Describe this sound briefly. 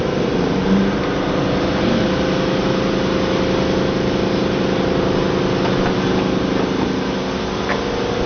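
Steady machine hum holding several pitches, under light clicks and metal taps as the flap bellcrank linkage of a Beechcraft Bonanza is worked by hand.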